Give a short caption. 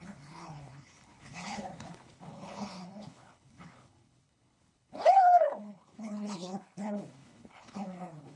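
Small dog growling in bouts while it rolls and rubs itself on the carpet, excited after a bath, broken by about five loud, short, high barks.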